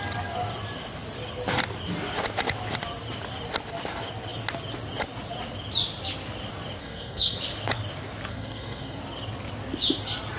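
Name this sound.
rooster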